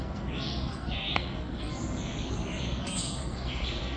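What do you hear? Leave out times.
Birds chirping in the forest canopy, many short high calls repeating irregularly, over a low steady rumble.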